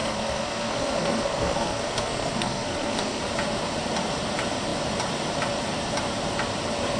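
Wooden pendulum wall clock ticking evenly, about two ticks a second, over a steady background hiss.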